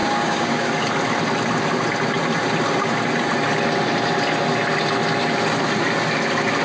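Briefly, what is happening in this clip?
Steady hum and hiss of running machinery, with a thin whine that drops out for a while and returns, and a few light clicks.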